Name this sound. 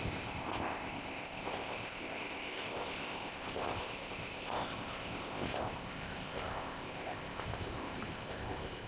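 insects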